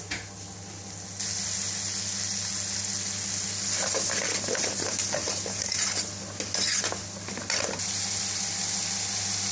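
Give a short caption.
Lamb curry sizzling in a metal pan over a gas flame while a long metal spoon stirs and scrapes it and the pan is tossed, with sharp clanks of metal on metal now and then. A steady low hum runs underneath.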